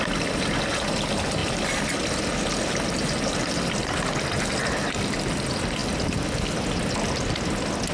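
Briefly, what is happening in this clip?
Eggs cooking in a hot pot over a small gas burner: a steady hiss with scattered sharp clicks as eggs are cracked and dropped in one after another.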